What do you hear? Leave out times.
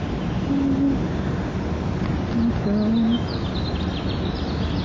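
Small birds chirping and twittering repeatedly over steady background noise.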